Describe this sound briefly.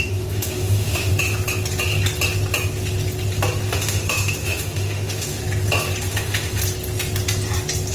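An egg frying in a wok, sizzling, with a metal spatula scraping and clicking against the wok. A steady low hum runs underneath.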